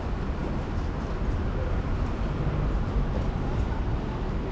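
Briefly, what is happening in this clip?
Outdoor city street ambience.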